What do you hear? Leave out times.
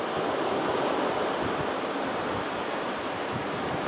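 Ocean surf washing in, a steady rush that swells and eases several times as waves break.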